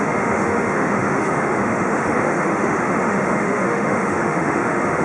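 Steady cabin noise inside a Boeing 777-200 taxiing, its GE90 engines running at low taxi power.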